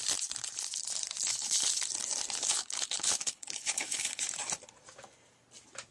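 A baseball card pack's wrapper being torn open and crinkled by hand: dense crackling and tearing for about five seconds, then a few light rustles.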